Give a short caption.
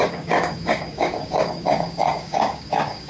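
Scissors snipping through lace fabric.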